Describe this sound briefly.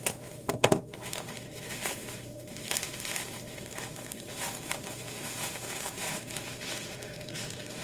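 Bubble wrap and plastic packaging crinkling and crackling as hands unwrap a gift.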